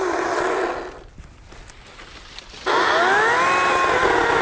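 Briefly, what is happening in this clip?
Ryobi 14-inch 40 V brushless cordless chainsaw cutting a small hardwood tree trunk, run in three bursts with two short pauses. Its electric whine dips and recovers in pitch as the chain works through the wood.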